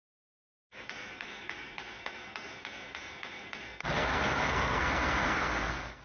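About ten sharp, evenly spaced metallic knocks, roughly three a second: hammer blows on metal. About four seconds in they give way to a loud rush of street traffic as cars drive past, fading out near the end.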